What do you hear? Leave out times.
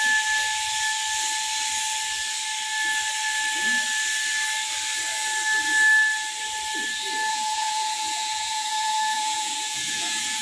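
Electric paint spray gun running steadily: a constant motor whine over the hiss of air and paint spray.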